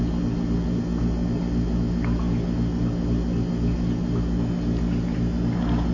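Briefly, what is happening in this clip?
A steady low electrical hum from an unseen appliance runs throughout. Over it come a few faint small clicks and mouth sounds.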